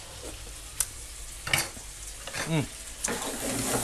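Shrimp, chicken and shiitake mushrooms sizzling in seasoning sauce in a granite-coated frying pan. A few knocks of a wooden spatula against the pan, and the sizzle gets louder near the end as the food is stirred.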